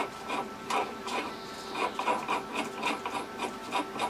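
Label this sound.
pulley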